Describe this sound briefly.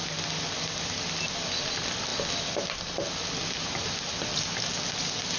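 Chopped onion, garlic and green chilies sizzling in oil in a nonstick wok, stirred with a spatula, with a few sharp taps of the spatula on the pan.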